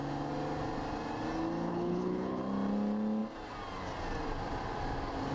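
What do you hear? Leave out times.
1998 BMW 323i E46's 2.5-litre inline-six, fitted with a carbon intake, pulling hard through the gears, heard from inside the cabin. The revs climb in several long rising pulls.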